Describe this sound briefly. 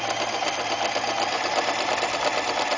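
Frister & Rossmann Model 503 electric sewing machine running and stitching through denim.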